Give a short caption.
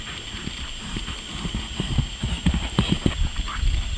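Skewbald pony cantering on turf.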